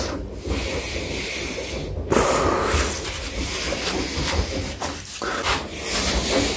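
Soft rubbing and handling noises of hands and a cloth working on an engine crankcase, coming in stretches a couple of seconds long with short pauses and no sharp knocks.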